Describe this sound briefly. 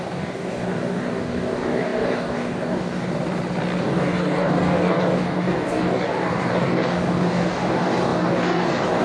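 Helicopter flying nearby.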